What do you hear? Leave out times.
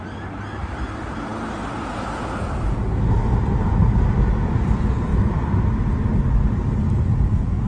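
Police sirens wailing as emergency vehicles come up and pass through traffic on a main road.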